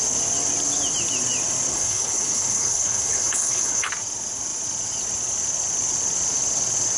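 Steady high-pitched drone of insects in the riverside vegetation, with one sharp click about three and a half seconds in as the long fishing rod is cast.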